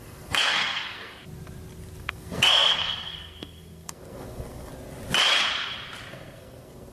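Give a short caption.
Baseball bat hitting pitched balls during batting practice.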